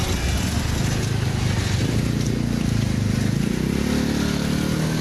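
A motor vehicle's engine running nearby, its pitch climbing through the second half as it speeds up or draws closer.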